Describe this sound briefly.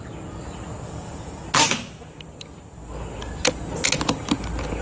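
Sharp cracks from an air rifle being fired at a squirrel in a tree.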